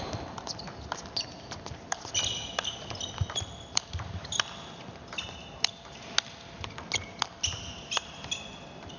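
Table tennis ball clicking sharply off the paddles and table during a rally, in an irregular series of ticks. Short high squeaks of the players' shoes on the court floor come between the hits.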